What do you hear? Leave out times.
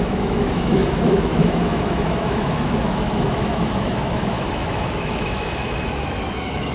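SEPTA Market-Frankford Line M-4 subway-elevated train arriving at a platform, wheels rumbling on the rails as it slows.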